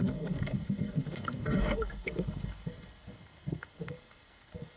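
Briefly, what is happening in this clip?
Muffled water sloshing and gurgling heard through a submerged underwater camera, with a few loud rushes of splashing.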